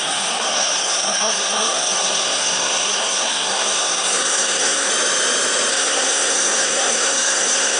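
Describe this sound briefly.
Jakadofsky Pro 6000 model turbine in a scale RC Eurocopter EC-120 helicopter spooling up.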